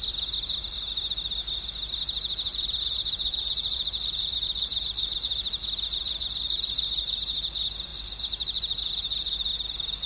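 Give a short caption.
Night insects, crickets among them, trilling in a steady chorus: a high, rapidly pulsing trill with a fainter, even higher hiss above it, over a low steady hum.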